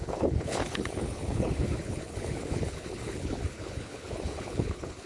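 Wind buffeting the microphone in rough, uneven gusts over the wash of the sea, with a few light clicks about a second in.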